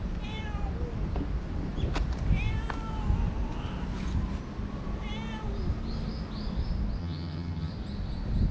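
A stray cat meows three times, with short talkative calls spaced a couple of seconds apart. From about five and a half seconds in, a quick high chirping repeats several times a second. A steady low rumble runs underneath.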